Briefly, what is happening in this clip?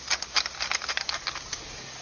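A wooden hand-twisted spice mill grinding over a frying pan, a crunchy crackle in three bouts. Softer sizzling of food frying over a wood fire runs underneath.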